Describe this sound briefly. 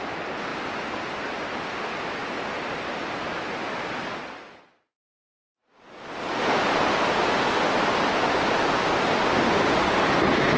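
Steady rushing noise of wind and water.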